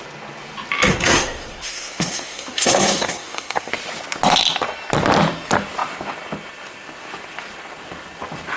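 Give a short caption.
A series of irregular knocks, bangs and clatters of objects being handled, with some light jangling.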